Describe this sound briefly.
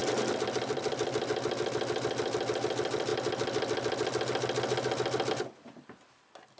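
Electric sewing machine stitching a fabric strip with vinyl tucked inside, with a few light clicks before it starts.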